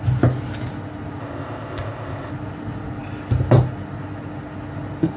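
A kitchen knife cutting tomatoes on a wooden cutting board: two sharp knocks of the blade through the fruit onto the wood, about half a second in and about three and a half seconds in, and a lighter knock near the end.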